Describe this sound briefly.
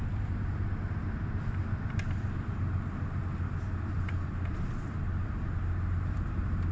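City bus running along a street, heard from inside the passenger cabin: a steady low engine hum with road noise.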